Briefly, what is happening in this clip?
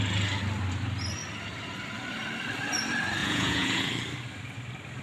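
Street traffic.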